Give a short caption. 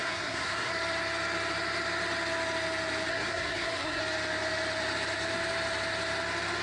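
Diesel pickup truck's engine idling steadily, an even hum that holds one pitch.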